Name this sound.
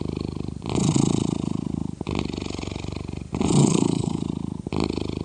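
cat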